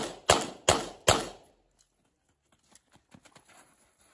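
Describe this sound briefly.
Pistol fired in rapid strings during a USPSA stage.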